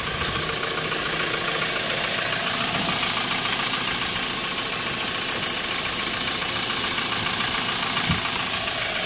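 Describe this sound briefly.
Hyundai Porter II truck's diesel engine idling steadily.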